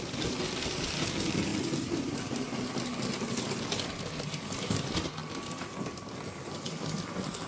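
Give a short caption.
Lego train running on plastic Lego track, driven by a Power Functions train motor: a steady whir with a faint motor whine and a patter of small clicks as the wheels cross track joints.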